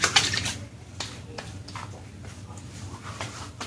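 Thayer's witch hazel being splashed into the hands and patted onto freshly shaved skin: a cluster of soft wet pats and clicks in the first second, then a few faint scattered taps.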